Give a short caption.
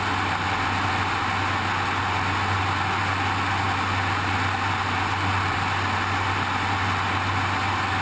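Airplane in flight heard from a wing-mounted GoPro: a steady, unchanging engine drone with a low hum, under rushing airflow over the camera.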